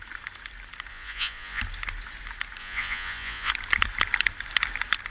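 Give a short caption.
Orange 223 downhill mountain bike rattling and clattering over rough, wet trail at speed, with tyre noise and many sharp knocks from roots and rocks, heard through a helmet-mounted camera.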